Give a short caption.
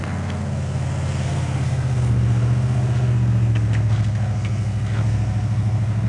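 Hummer H1 engine running under load as the truck drives off-road over dirt.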